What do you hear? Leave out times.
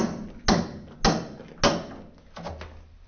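Hand demolition of a rotten wooden stringer and its thin fiberglass skin.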